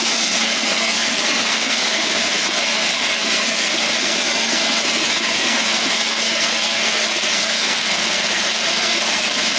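Creek water pouring steadily over rock and into a wooden micro-hydro intake box, an even rushing splash.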